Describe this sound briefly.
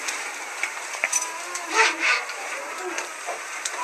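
Dry brushwood crackling and snapping at the fire of a clay tandoor oven: scattered sharp cracks over a low hiss.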